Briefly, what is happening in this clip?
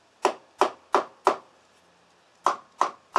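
A mallet tapping on the aluminium clutch cover of a Honda VTX1800 engine.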